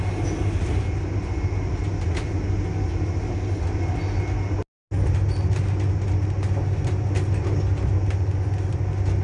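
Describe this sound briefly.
Class 180 Adelante diesel multiple unit, each coach powered by a Cummins diesel engine with hydraulic transmission, running with a steady low drone and a few faint clicks.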